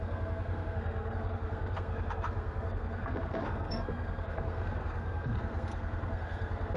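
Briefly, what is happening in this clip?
Can-Am Defender HD10 side-by-side's Rotax V-twin running at low, steady revs as it crawls over rough trail, heard from inside the cab, with scattered sharp knocks and rattles.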